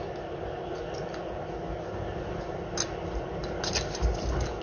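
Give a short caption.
Light clicks and taps of a Samsung A50 smartphone's internal parts being handled and worked with a precision screwdriver.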